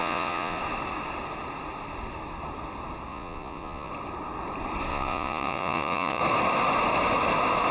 LAiguillon-sur-Mer, France - Like a child, listen to the sea into a shell
The sea, listened into a sea snail.